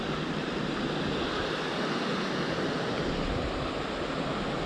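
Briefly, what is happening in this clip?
Small waterfall rushing steadily over rocks in a stone channel, with wind rumbling on the microphone at times.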